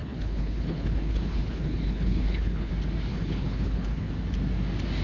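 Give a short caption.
A steady low rumble with a few light clicks.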